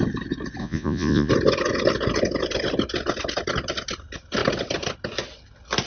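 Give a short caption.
Popcorn kernels heating in oil in a frying pan under a glass lid.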